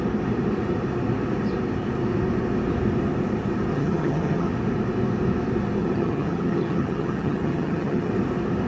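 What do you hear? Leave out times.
Car driving slowly, heard from inside the cabin: a steady low hum of engine and tyres on the road.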